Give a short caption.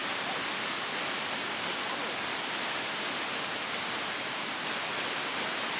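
The Yarra River in flood, swollen after record rains, rushing through brown rapids over rocks. It makes a loud, steady roar of white water.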